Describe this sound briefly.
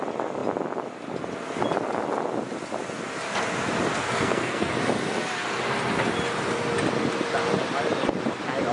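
Hitachi Zaxis 200 hydraulic excavators and diesel dump trucks at work: a steady run of engine noise with clatter from the digging.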